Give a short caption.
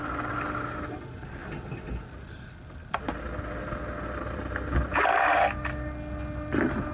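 Retractable landing gear of a Hangar 9 ASW 20 model glider cycling up and down.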